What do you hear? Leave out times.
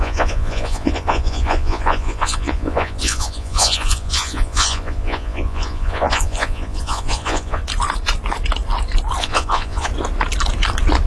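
Close-miked chewing of a crisp-crusted filled pastry, with many small crackly crunches throughout.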